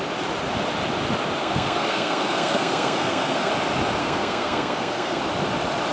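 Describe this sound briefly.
Surf washing onto a sandy beach: a steady rush of waves, with some wind noise on the microphone.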